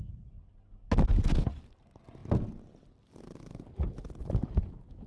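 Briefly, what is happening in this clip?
A video camera toppling over.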